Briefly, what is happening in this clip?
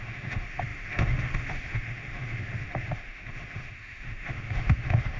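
Mountain bike riding a rough trail.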